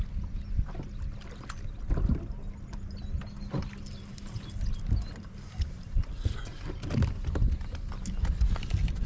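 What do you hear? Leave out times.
Wind buffeting the microphone and water slapping against a fishing boat's hull, in uneven gusts, with a faint steady low hum underneath and occasional small knocks.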